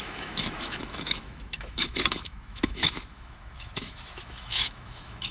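Small spade digging into stony soil: irregular scrapes and crunches of the blade in dirt and grit.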